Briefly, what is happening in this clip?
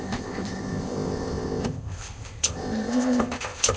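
A dog whining and panting, with a few clicks and knocks.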